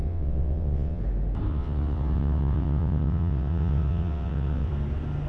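Engines of airport ground vehicles running on the apron, a steady low hum with an apron bus close by. The sound changes abruptly about one and a half seconds in.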